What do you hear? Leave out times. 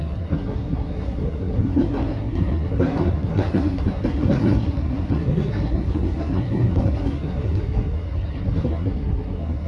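Seibu 2000-series electric train running along the track, heard from inside the driver's cab. A steady rumble is broken by irregular clacks as the wheels cross rail joints and points.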